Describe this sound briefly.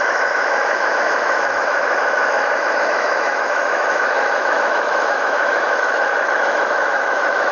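Large radio-controlled model vehicle running, a steady, even hum that holds one pitch throughout, with almost no deep rumble.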